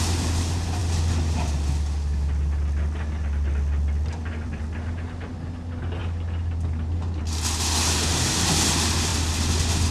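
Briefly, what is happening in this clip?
Hydraulic excavator's diesel engine running steadily while it breaks up a house, with spells of crashing and scraping of corrugated metal sheets and timber debris.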